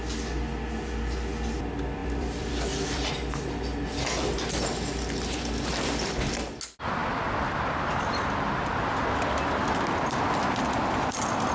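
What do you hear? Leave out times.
Low steady room hum with scattered clicks and knocks as a backpack is picked up and swung onto the shoulders.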